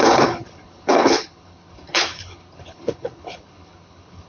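Close handling noises while preparing food over a bowl: three short scrapes or rustles, the loudest at the start and the others about one and two seconds in, then a few faint clicks.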